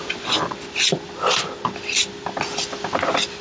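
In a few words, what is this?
cat scratching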